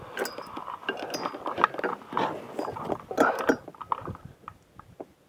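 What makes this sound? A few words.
fishing gear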